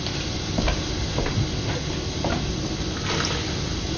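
Red guajillo chile sauce frying in hot oil in a saucepan: a steady sizzling hiss with a few light clicks and pops.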